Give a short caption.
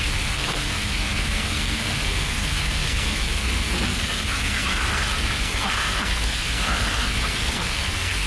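Ducks quacking now and then over the steady rush of a shallow brook.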